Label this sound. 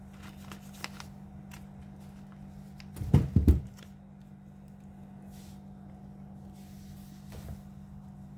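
food packet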